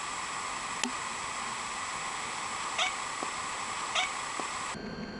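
Domestic cat giving two short, slightly rising meows about two and a half and three and a half seconds in. A single sharp click about half a second in is the loudest sound.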